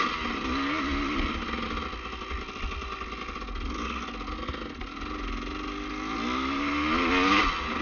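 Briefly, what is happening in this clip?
Enduro motorcycle engine close up on the riding bike, revving up and down repeatedly as it rides a rough hillside trail.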